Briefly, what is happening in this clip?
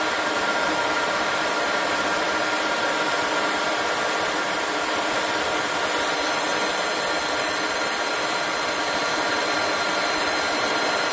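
CNC lathe turning a brass part dry, without coolant: a steady run of spindle and cutting noise with several steady tones.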